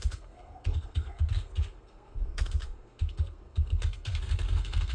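Computer keyboard typing in quick, irregular bursts of rapid keystrokes with short pauses between them, random keys struck to fill a text box with nonsense.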